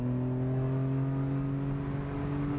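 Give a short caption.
BMW E46 M3's straight-six engine with a GruppeM intake and SMG II gearbox, heard from inside the cabin at motorway speed.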